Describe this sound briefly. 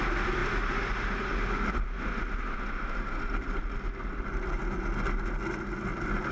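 Soap box cart rolling fast downhill on asphalt: a steady rumble and hiss of hard wheels on the road with wind noise.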